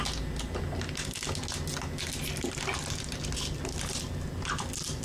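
An individually wrapped Hi-Chew fruit chew being unwrapped by hand: an irregular run of small crinkles and crackles from the wrapper.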